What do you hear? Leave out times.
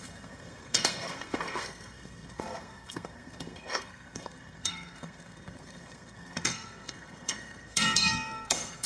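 Meat, stockfish and ground ogbono cooking in a steaming metal pot with a low steady sizzle, while a metal spoon stirs and scrapes against the pot in scattered knocks.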